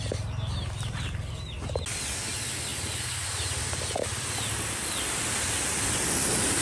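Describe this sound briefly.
Chickens clucking in the background.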